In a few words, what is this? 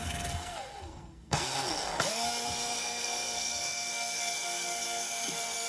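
electric drill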